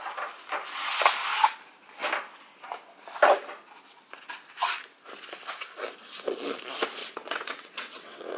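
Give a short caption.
Rustling and crinkling of paper as a rolled diamond-painting canvas is unwrapped from its protective paper sheet and flattened by hand, in irregular bursts.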